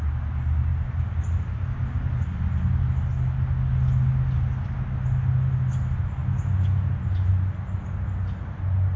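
Small birds chirping: many short, high chirps scattered throughout, over a steady low rumble that swells and fades.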